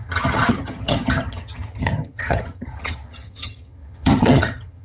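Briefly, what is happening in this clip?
Wired ribbon rustling and crinkling as it is handled and looped, with scattered light clicks.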